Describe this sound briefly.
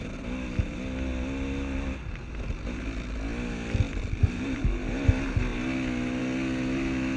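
Dirt bike engine revving hard at race pace, its pitch repeatedly climbing and dropping as the rider works the throttle and gears, with scattered sharp knocks.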